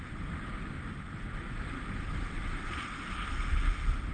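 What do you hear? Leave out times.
Wind rushing over an action camera's microphone during a fast downhill ride on snow, with the steady hiss of edges sliding over the snow.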